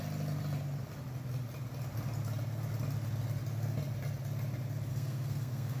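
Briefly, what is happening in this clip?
A 1944 Farmall A's four-cylinder engine running steadily.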